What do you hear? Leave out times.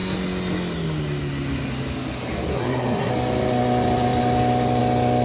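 Race motorcycle engine running at low revs.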